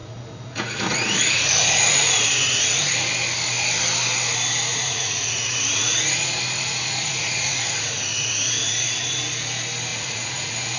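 Syma S107G mini coaxial RC helicopter spooling up about half a second in and flying: a high electric motor-and-rotor whine whose pitch rises and falls with the throttle.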